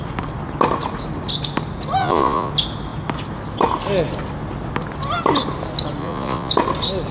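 Tennis rally on a hard court: a ball struck back and forth by racket strings and bouncing on the court, making sharp pops about every second and a half.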